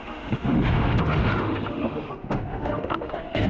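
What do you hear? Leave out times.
A scuba diver's regulator exhaling, heard underwater.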